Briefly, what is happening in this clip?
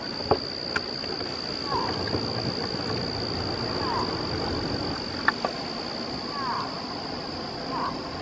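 Insects trilling in one steady high-pitched note, with a few faint short chirps and scattered light clicks.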